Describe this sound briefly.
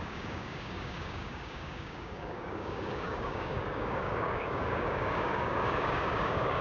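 Small waves breaking and washing on a sandy shore, with wind buffeting the microphone.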